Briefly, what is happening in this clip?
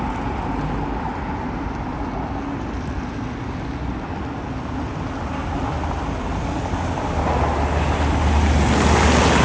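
Viking Glory cruise ferry maneuvering at close range.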